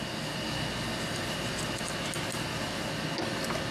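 A rag rubbing over a small copper-plated metal part as it is hand-polished: a soft, steady scrubbing with a few light clicks of the metal, the sharpest about three and a half seconds in.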